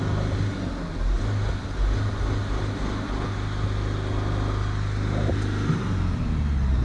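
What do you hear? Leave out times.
Mercedes Sprinter 310's diesel engine idling steadily after an hour's hydrogen carbon cleaning.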